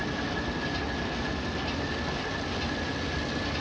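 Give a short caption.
Engine-driven farm machinery running steadily, with a steady high whine over the engine noise and a run of light, regular ticks.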